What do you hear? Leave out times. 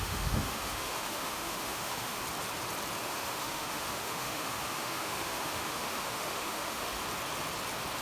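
Steady heavy rain falling on a concrete yard, a continuous hiss.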